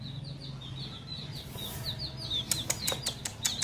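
A baby chick peeping steadily: short, high, falling chirps about three a second. From about three seconds in, a run of sharp clicks joins them.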